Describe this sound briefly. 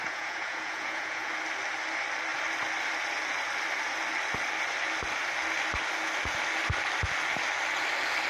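Beef pieces frying in a pan on high heat.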